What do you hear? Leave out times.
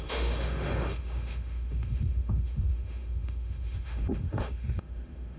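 Kittens' paws thumping and pattering on carpet as they scamper and play.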